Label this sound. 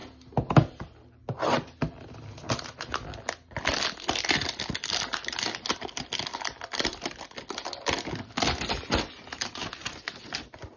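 plastic wrap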